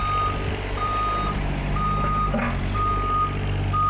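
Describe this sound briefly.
Yanmar SV15 mini excavator's diesel engine running steadily while the boom and arm swing, with a few clunks.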